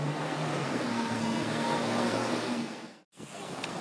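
Street traffic noise with the steady low hum of a vehicle engine. The sound cuts out abruptly for a moment a little past three seconds in.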